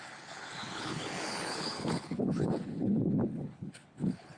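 Radio-controlled car running on the dirt track, its high whine and hiss rising over the first two seconds as it speeds up or comes closer, followed by a run of loud, irregular rumbling bursts.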